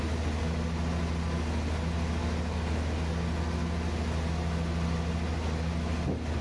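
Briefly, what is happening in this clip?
Large vertical band sawmill running with a loud, steady low drone as its blade cuts a slab from a log.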